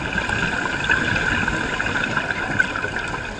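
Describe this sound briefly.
Muffled underwater ambience heard through a camera's waterproof housing.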